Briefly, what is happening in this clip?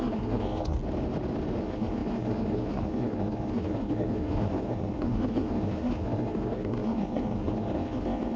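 Mazda RX-8 cruising at expressway speed, heard inside the cabin: a steady rush of tyre and road noise with the low hum of its rotary engine. A faint steady tone fades in and out at times.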